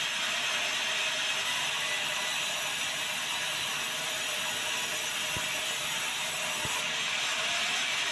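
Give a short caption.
Sawmill band saw running steadily while resawing white meranti timber into boards.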